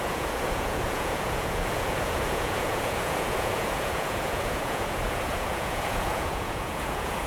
和平里, Chenggong Township - Sound of the waves
Sound of the waves, on the rocky shore, Very hot weather
Zoom H2n MS+ XY
Chenggong Township, Taitung County, Taiwan, 6 September